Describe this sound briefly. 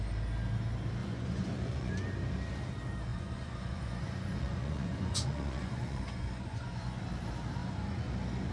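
Engine and road noise heard from inside a moving vehicle's cabin.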